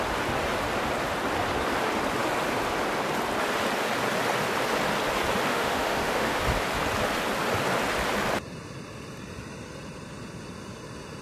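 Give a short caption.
A river rushing steadily.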